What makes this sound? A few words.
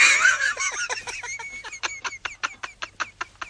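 laughter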